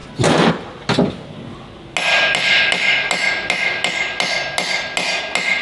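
A mallet beating on the flywheel puller of a Mercury Pro XS 250 two-stroke powerhead: about a dozen quick, even blows at nearly three a second, with the steel ringing under them, trying to shock the flywheel off the crankshaft. It does not budge, because the flywheel has fused onto the crank. A short loud rush of noise comes about half a second in, before the blows start.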